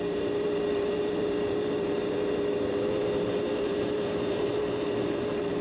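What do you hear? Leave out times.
1982 Carrier Siesta 5,000 BTU window air conditioner running, its Tecumseh reciprocating compressor and fan making a steady hum over a rush of air. The unit is loaded by a heater blowing hot air into its evaporator.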